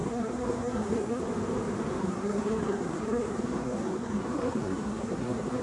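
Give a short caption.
Many honeybees buzzing around an opened hive: a steady, dense hum of overlapping wingbeats.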